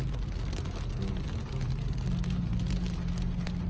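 Car interior noise while driving on a wet road: a steady low engine and tyre rumble, with a droning hum from about halfway through and a few sharp ticks.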